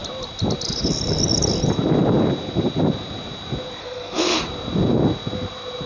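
Open-field outdoor ambience: uneven low rustling gusts, a steady high-pitched whine, a burst of high chirping about half a second in, and a short hiss about four and a half seconds in.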